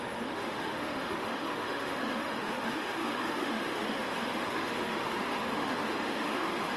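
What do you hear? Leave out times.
Model train of Accurascale Cemflo/PCV bulk cement wagons rolling past.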